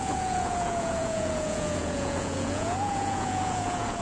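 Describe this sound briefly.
Police siren wailing: the tone sweeps up quickly.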